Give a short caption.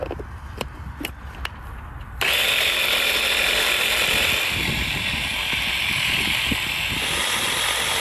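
Electric hand blender with a chopper bowl attachment blending a green sauce: a few clicks.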